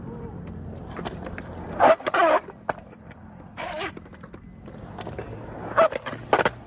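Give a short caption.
Skateboards on concrete: urethane wheels rolling with a steady low rumble, broken by a dozen or so sharp clacks of boards striking the ground.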